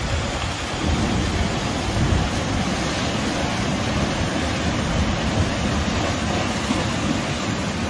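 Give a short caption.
Steady rush of creek water as a horse wades through it, with wind noise on the microphone.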